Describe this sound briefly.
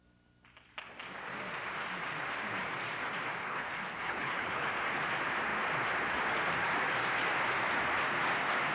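Audience applauding.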